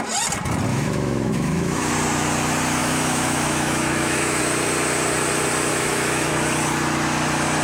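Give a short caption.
TimberKing 1220 bandsaw mill's engine starting, rising in pitch and settling into a steady run.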